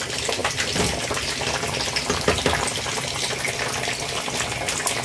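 Pot of spaghetti being parboiled: the water bubbles steadily with many small pops, and a wooden spoon stirs through it.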